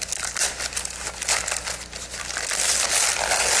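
Gift wrapping paper being crinkled and pulled off a present by hand: scattered crackles, then a denser, louder stretch of rustling in the last second and a half.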